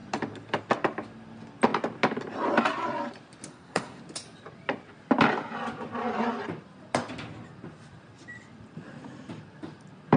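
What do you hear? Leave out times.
Steel pipe clamps being loosened and pulled off a glued wooden table base.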